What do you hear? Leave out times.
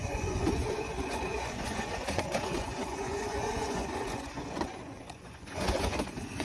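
Dirt bike running along a dirt track, its pitch rising and falling with the throttle, with heavy wind buffeting on the handlebar-mounted microphone.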